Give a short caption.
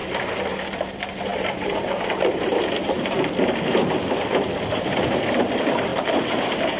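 Broken concrete chunks pouring out of a rotating transit mixer drum and clattering down the steel chute onto a pile, a continuous rattle.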